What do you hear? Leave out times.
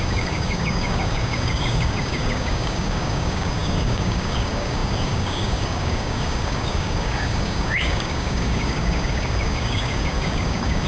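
Woodland ambience.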